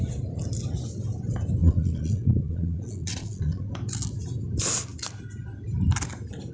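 Sheet of book paper rustling and crinkling as it is handled and folded, with many short crisp crackles and a louder one about four and a half seconds in, over a low handling rumble.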